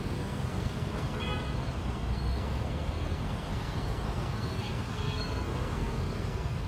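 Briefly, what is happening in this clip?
Heavy road traffic: trucks, cars and motorbikes passing with a steady engine and tyre rumble.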